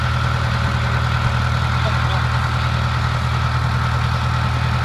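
Narrowboat engine idling steadily, a low even throb with a faint steady high tone above it.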